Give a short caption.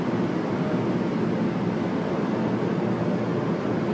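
A steady, loud drone with several held low tones, unbroken throughout.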